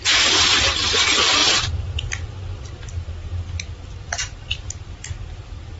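Clear plastic bag wrapping rustling and crinkling as wrapped decorations are handled, for about the first two seconds, then a few faint scattered clicks and crackles.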